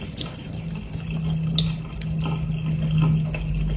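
Water dripping and trickling off giant freshwater prawns being rinsed over a sink, with scattered light clicks and taps as the prawns are handled in a plastic tray, over a steady low hum.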